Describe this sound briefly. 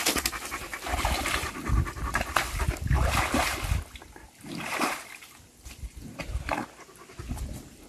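An animal panting close by, with water splashing and trickling from the hose.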